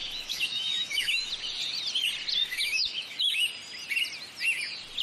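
Many birds chirping at once, a dense run of short overlapping calls over a steady background hiss.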